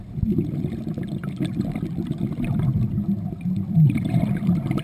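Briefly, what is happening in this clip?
Underwater noise on a scuba diver's camera.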